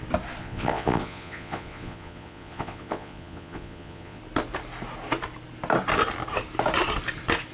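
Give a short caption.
Plastic shrink-wrap and cardboard being torn open on a sealed trading card hobby box, in a string of short ripping and crinkling bursts with pauses between them.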